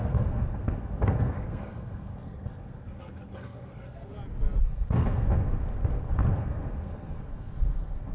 Norrmalm, Stockholm, Suecia - Gunshots
Canonades de fons.
Gunshots background.
Cañonazos de fondo.